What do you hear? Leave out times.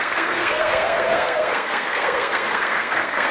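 Audience applauding steadily in a hall, with a voice or two calling out briefly over the clapping.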